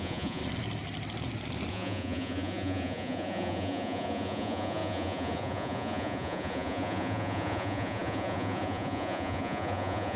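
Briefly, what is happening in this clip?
Open-header V8 of a gasser-style drag car idling loudly with a slightly wavering pitch.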